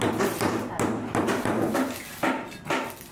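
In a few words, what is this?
hammering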